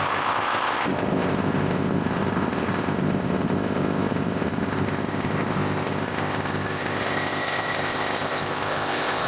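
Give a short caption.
Helicopter running steadily, heard from inside the cabin as a loud, even engine and rotor noise.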